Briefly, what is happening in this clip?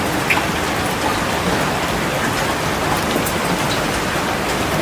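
Steady rain, an even hiss with scattered individual drops ticking on top.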